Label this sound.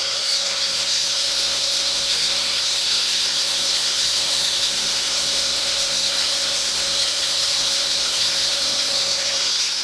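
bench grinder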